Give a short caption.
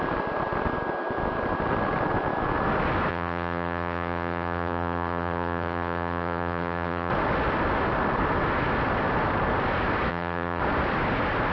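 Onboard sound of an HD-Wing RC flying wing in flight: the electric motor and propeller give a steady high whine that shifts slightly lower and back up a few times, under a heavy rush of airflow on the microphone.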